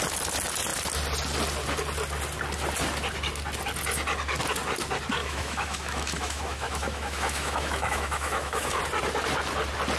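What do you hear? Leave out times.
German Shepherd and Rottweiler panting hard, winded from a two-mile hike, with small clicks and rustles of pack straps and buckles as their saddlebag packs are taken off.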